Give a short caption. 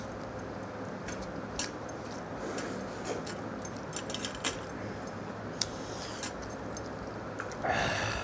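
Close-up eating sounds: chewing, lip smacks and fingers squishing watered rice (pakhala) in steel bowls, heard as scattered short wet clicks over a steady low hum.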